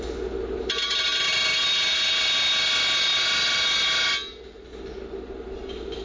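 Bench grinder with a sanding wheel running with a steady hum and thin whine; from about a second in, the edge of a steel car wheel rim is pressed against the spinning wheel, a loud grinding noise with several high ringing tones, which stops about four seconds in. The sanding softens the rim's sharp edges and small dings before painting.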